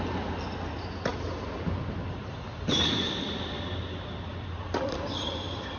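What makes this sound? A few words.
tennis ball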